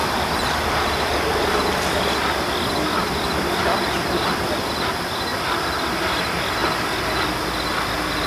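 Insects chirping in an even, repeating rhythm over a steady background hiss.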